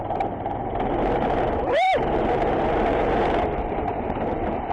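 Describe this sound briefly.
Harbor Freight Predator 212cc single-cylinder four-stroke engine on a go-kart running under way, its speed and loudness rising and falling with the throttle as the kart is driven.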